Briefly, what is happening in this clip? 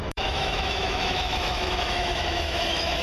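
Washington Metro train in an underground station, its electric traction motors whining upward in pitch over heavy wheel and rail rumble as it pulls away. After a brief cut, a train runs past with a whine that falls slowly as it slows.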